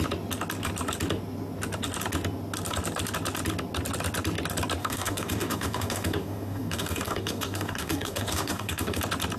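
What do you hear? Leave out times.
Fast, continuous typing on a Ducky Zero DK2087 mechanical keyboard with clicky blue switches, each keystroke a sharp click, broken by a few short pauses.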